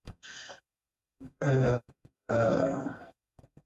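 Broken fragments of a man's voice over a poor remote video link: a short breathy hiss, then two brief voiced sounds about a second apart, with no words that can be made out. The link is bad enough that he is heard only with difficulty.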